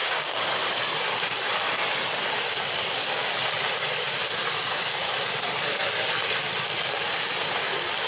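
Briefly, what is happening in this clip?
Steady rain falling on forest foliage.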